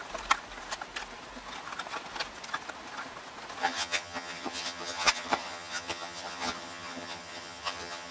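Irregular light taps, clicks and rustles of a hardboard interior trim panel and its vinyl cover being handled and laid out on a workbench.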